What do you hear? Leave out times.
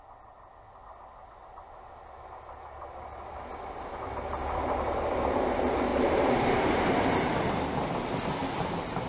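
Network Rail's High Speed Train, a Class 43 diesel power car at each end, passing through at speed.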